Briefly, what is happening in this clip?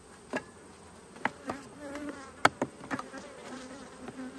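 Honeybees buzzing steadily over an open hive, broken by sharp wooden knocks and clicks as frames are set into the box and levered with a metal hive tool.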